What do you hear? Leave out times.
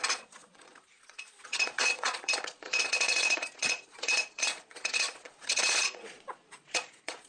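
Metal exhaust parts of a snowmobile clinking and rattling against each other and the chassis as the exhaust is worked back into place, with a ringing metallic ping among the knocks.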